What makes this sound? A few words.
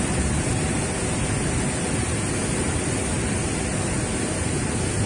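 rushing noise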